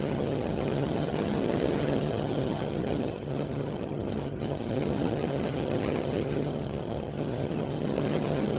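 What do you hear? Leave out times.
Mountain bike rolling fast down a rough dirt trail: tyres crunching over dirt and rocks with constant rattling and clicking from the bike, under wind noise on the microphone.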